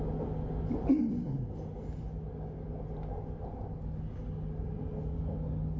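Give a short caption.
Bangkok MRT Purple Line electric train running, heard from inside the carriage: a steady motor hum over the rumble of the wheels.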